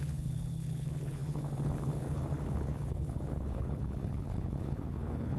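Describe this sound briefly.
Yuneec Typhoon G quadcopter's electric motors and propellers buzzing, heard from the camera it carries, with steady rushing noise.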